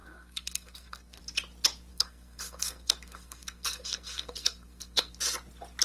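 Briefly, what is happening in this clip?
Close-up eating sounds of seafood being peeled and eaten by hand: irregular wet smacking, chewing and sucking, with small clicks and crackles from shell and fingers.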